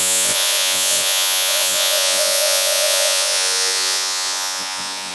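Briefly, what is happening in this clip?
Electric grinder motor running with a steady whine.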